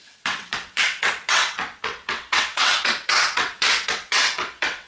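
Rapid, even chopping strikes, about four a second, like a knife working on a cutting board, starting about half a second in.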